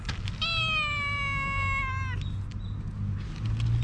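Calico cat meowing once: a single long meow of under two seconds, starting about half a second in, its pitch sinking slightly toward the end.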